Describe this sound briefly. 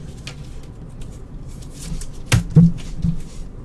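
Trading card packs and cards being handled on a table: light rustling and small ticks.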